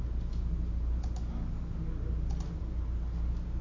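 A steady low hum with a few sharp, light clicks over it: one about half a second in, then quick pairs of clicks at about 1.3 and 2.5 seconds.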